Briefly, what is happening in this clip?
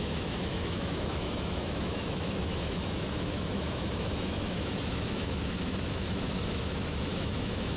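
Steady, unbroken rush of mountain-stream water flowing over rocks.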